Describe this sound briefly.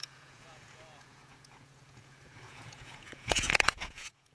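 Fishing line being reeled in on a conventional revolving-spool reel as a small sea robin is brought up, over a steady low hum.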